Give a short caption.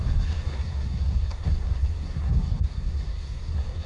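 Sea water lapping and sloshing around a sea kayak's hull, a low steady rumble.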